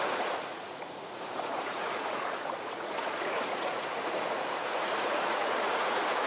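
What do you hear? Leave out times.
Heavy surf crashing against concrete tetrapods and rocks on a rough winter sea, with the wash of foam between. About four big crashes swell up and die away.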